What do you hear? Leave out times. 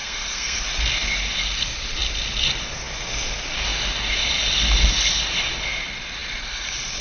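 Wind buffeting the microphone over the steady hiss and splash of a wakeboard cutting across lake water while being towed.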